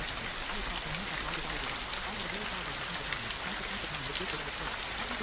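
Steady gentle rain with scattered drop ticks, over a faint voice speaking affirmations mixed low beneath it.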